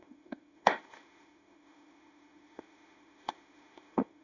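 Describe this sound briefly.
Scattered soft thumps and scuffs of a pitbull puppy and a person's hands tussling on a carpeted floor.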